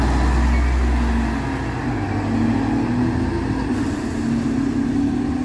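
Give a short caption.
Diesel engines of old Volvo B7R city buses running as the buses move along the street and pass close by, mixed with traffic noise. A single sharp knock is heard late on.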